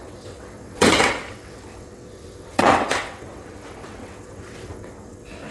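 Three sharp clattering knocks of kitchenware, about a second and a half apart, each ringing briefly.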